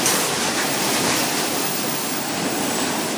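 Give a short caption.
Freight train of autorack cars rolling steadily past: the continuous rumble and rattle of steel wheels on rail.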